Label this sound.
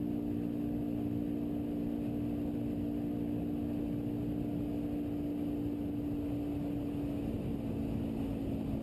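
motorcycle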